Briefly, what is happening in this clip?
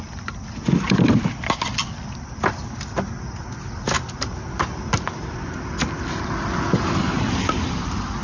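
Split firewood pieces clunking against each other and the wooden frame as they are stacked into a firewood bundle rack.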